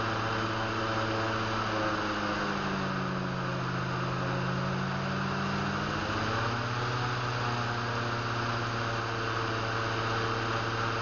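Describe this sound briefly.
Airboat engine and propeller running at a steady drone while under way across the marsh.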